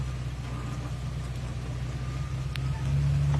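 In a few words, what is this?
car engine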